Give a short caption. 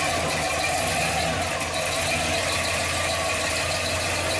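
A 1967–72 Chevrolet C10 pickup's engine idling as the truck rolls slowly past, a steady rumble.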